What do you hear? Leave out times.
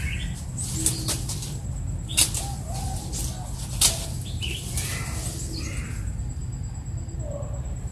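Leaves and branches rustling, with scattered small clicks and snaps and a few faint bird chirps.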